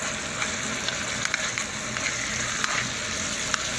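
Minced garlic frying in ghee in a pan: a steady sizzle with many small crackles.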